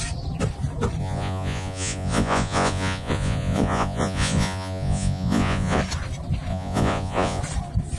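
Long-handled pick chopping into dry, hard earth while digging a pit: sharp, irregular strikes about every second or so, with loose soil crumbling.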